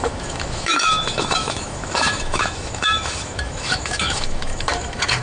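Metal clinks and knocks from handling an insulated steel vacuum flask at a camp table, its cap and body tapping and then set down. A string of sharp clicks, several with a short metallic ring, starting about half a second in.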